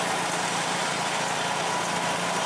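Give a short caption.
Small motorcycle engine pulling a tuk-tuk, running steadily at road speed as heard from the open passenger carriage, over the noise of surrounding street traffic.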